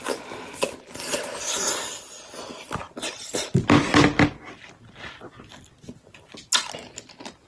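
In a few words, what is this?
handling noise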